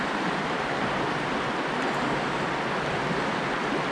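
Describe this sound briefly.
River water flowing steadily past the bank, an even rushing noise.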